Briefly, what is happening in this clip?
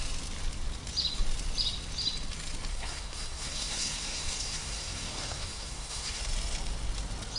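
Glazed pork ribs sizzling on a hot gas grill as they are basted, under an uneven low rumble. A bird gives short high chirps several times, in small groups.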